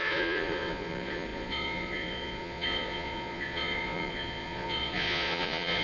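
Model train sound-system effects: a loud hiss with steady whistle-like tones at the start and again near the end, and shorter blasts of steady tones in between.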